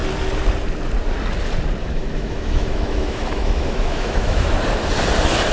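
Small surf waves breaking and washing up the sand at the water's edge, with wind buffeting the microphone. A wash swells louder near the end.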